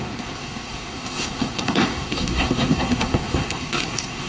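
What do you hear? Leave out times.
Light, irregular clicks and taps of hands and a small screwdriver handling an opened smartphone's frame and internal parts. A handful of sharper clicks stand out, with quiet handling noise between them.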